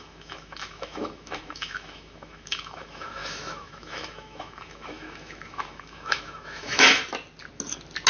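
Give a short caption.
A person eating close to the microphone: biting and chewing crunchy food.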